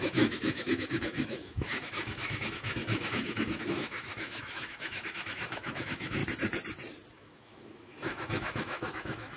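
Paper blending stump rubbed hard back and forth over graphite on drawing paper: a faint, quick scrubbing of short strokes, stopping for about a second twice in the second half.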